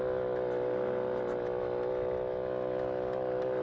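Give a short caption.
Motorcycle engine running at a steady, unchanging throttle under the rider, with a low rumble throughout.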